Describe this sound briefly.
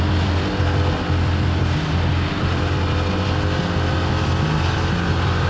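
Motorcycle engine running steadily under way, its pitch rising slowly.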